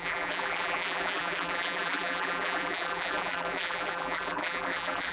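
Audience applauding: many hands clapping together, starting abruptly and holding steady.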